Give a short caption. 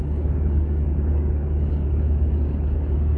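Car driving on a road, heard through a dashboard camera inside the car.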